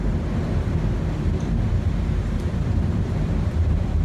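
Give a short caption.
Long roll of thunder from a close lightning strike.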